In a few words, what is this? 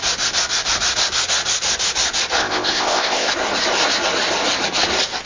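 sandpaper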